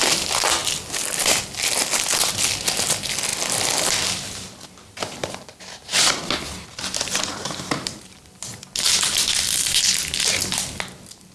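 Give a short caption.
Trading-card pack wrapper and plastic packaging crinkling and tearing as a pack is handled and opened by hand.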